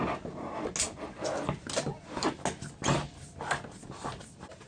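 A handful of short knocks and clicks from handling a steering cable and a metal-tube center console frame on an inflatable boat floor, the loudest about three seconds in.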